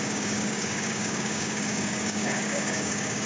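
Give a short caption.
Multi-head Richpeace computerized embroidery machine running, its needle heads stitching at speed with a steady mechanical whir.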